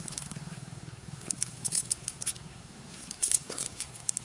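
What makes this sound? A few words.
fishing net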